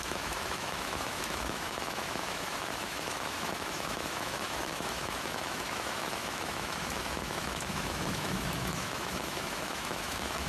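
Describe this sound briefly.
Steady rain pattering, a dense hiss studded with many small drop ticks.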